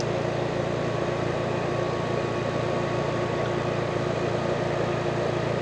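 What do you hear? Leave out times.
Outdoor air-conditioning condenser unit running with a steady hum and rush of air.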